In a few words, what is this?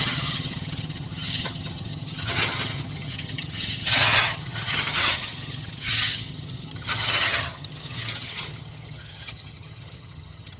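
carving tool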